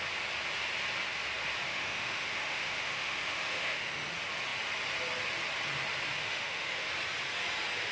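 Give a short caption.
Oxy-fuel cutting torch hissing steadily as it cuts through a ship's steel bottom plating that was damaged in a grounding.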